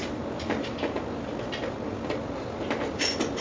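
Screws being driven by hand with a screwdriver to fasten a vertical-blind mounting bracket: irregular small clicks and scrapes of metal, with a cluster of them about two and a half seconds in.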